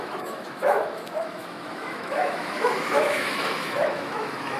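Dogs barking in short, repeated barks, the loudest near the start and about half a second in. From about one and a half seconds in, a vehicle's sound swells under the continued barking as it passes.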